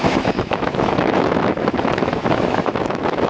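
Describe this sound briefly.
Passenger train running at speed, heard from an open coach door: wind buffeting the microphone over the rush and irregular clatter of wheels on the rails, with the noise thrown back by a tank-wagon goods train close alongside on the next track.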